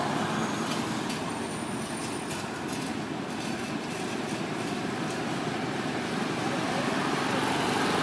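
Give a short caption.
Steady background of road traffic, swelling and fading a few times as vehicles pass.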